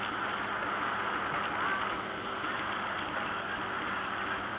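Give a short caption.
Tractor engine running at a steady speed while the tractor drives along a paved road, an even drone with a dense rushing noise over it.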